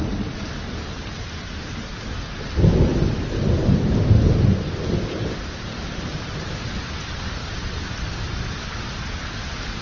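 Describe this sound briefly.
Heavy thunderstorm: steady rain with rolling thunder.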